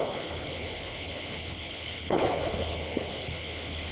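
Firecrackers going off: one sharp bang about two seconds in, echoing briefly, then a couple of fainter pops.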